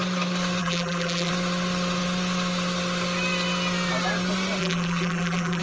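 Countertop blender running loud and steady, blending frozen berries, banana and milk into a smoothie. A child's high voice rises briefly over it a little past the middle.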